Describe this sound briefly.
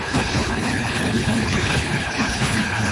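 JR East E531 series electric multiple unit rolling slowly past, its wheels clacking over rail joints over a steady low rumble.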